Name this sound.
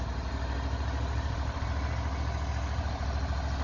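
sawmill engine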